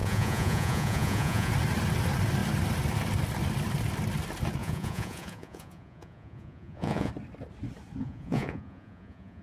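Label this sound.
color sorter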